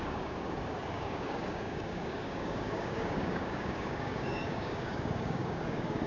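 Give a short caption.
Scooter riding along a town road: steady engine, tyre and wind noise with passing traffic. A short high-pitched tone.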